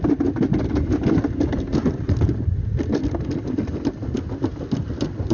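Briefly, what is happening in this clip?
Summer toboggan sled rumbling and rattling as it slides fast down a metal trough, with a dense stream of small knocks. It grows louder in stretches and eases again.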